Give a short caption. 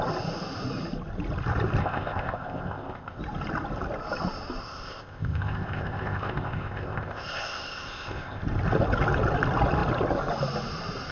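Scuba diver breathing through a regulator underwater.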